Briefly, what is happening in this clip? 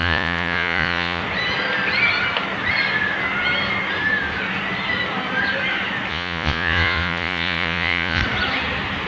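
Newborn puppies whimpering faintly: many short, high cries that rise and fall in pitch, one after another, the cries of cold, wet pups. A steady low hum runs underneath.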